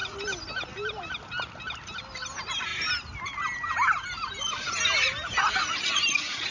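A flock of waterbirds (gulls, ducks and swans) gathered for bread, calling over one another: many short, rapid calls overlapping throughout.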